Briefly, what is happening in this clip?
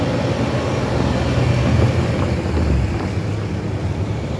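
A small hatchback car pulls away and drives across the level crossing, engine and tyres.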